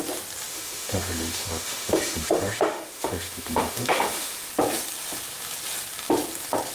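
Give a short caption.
Spatula stirring and scraping a thick ground-coconut, shallot and tomato masala as it fries in oil in a pan.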